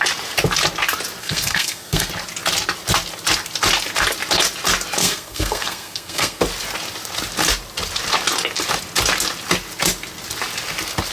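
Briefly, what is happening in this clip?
A large mass of mixed slime and putty loaded with foam beads being kneaded and squeezed by hand, giving irregular wet crackling and popping.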